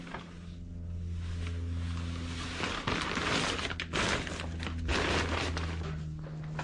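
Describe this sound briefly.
Footsteps on a littered barn floor with scattered clunks, knocks and rustling as someone handles things, over a steady low hum.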